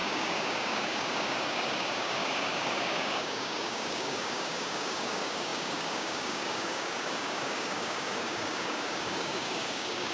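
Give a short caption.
Water rushing steadily over rocks in a shallow stream below a waterfall.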